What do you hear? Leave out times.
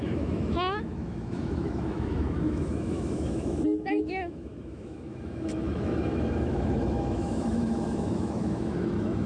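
NJ Transit electric multiple-unit commuter train approaching and passing close along the platform.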